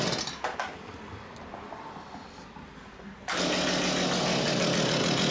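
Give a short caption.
Stihl MS210 two-stroke chainsaw being pull-started on a newly fitted aftermarket carburetor: a couple of quick yanks of the starter cord.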